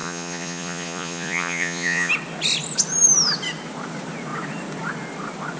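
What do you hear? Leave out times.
Small birds singing and chirping, short whistled and trilled phrases on and off throughout.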